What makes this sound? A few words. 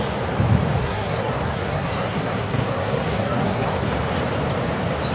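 insect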